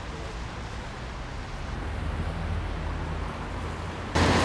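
Busy city-street background noise: a steady low traffic rumble with a light wash of noise above it, jumping abruptly to a much louder, brighter wash of noise about four seconds in.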